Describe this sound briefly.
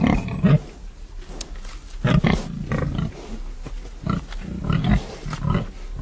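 Pigs grunting in short, low bursts.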